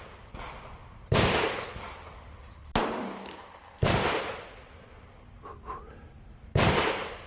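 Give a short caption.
Pistol shots.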